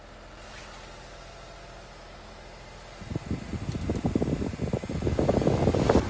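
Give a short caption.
Mini-truck cabin blower fan switched up, with air rushing from the dashboard vents and buffeting the microphone.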